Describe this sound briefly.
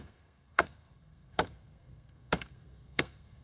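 Repeated chopping, a blade striking a hard surface about twenty times.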